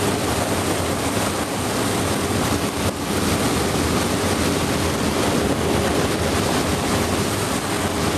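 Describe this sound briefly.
A boat under way on the river: a steady motor drone mixed with rushing water and wind buffeting the microphone.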